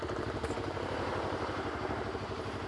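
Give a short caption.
CFMoto NK400's parallel-twin engine idling steadily in slow traffic.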